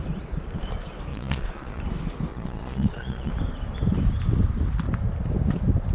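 Footsteps walking on a gravel path, an irregular series of soft low thuds.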